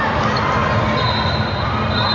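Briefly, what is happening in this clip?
Volleyball rally in a large gym: a few sharp smacks of the ball being hit, over a steady background of spectators' voices and chatter.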